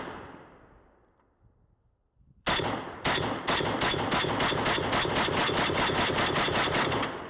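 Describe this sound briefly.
Riley Defense Krink, an AKS-74U-style rifle in 7.62x39, firing.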